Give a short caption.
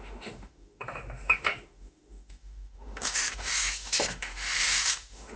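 Handling noise from a handheld clamp meter and its test leads being set down on a tabletop and its buttons pressed: scattered plastic clicks and taps.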